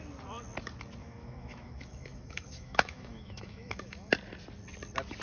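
Pickleball paddles striking a hard plastic ball during a rally: sharp pops at irregular intervals, the loudest about three seconds in and again just over four seconds in, with fainter pops between.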